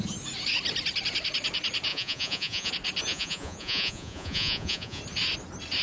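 Wildlife ambience: a fast chattering call of about a dozen pulses a second for nearly three seconds, then a run of short separate bursts at the same pitch, with faint high bird chirps behind.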